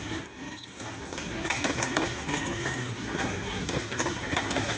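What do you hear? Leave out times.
Goods train of covered box wagons rolling past close by.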